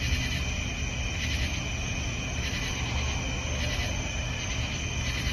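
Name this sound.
insects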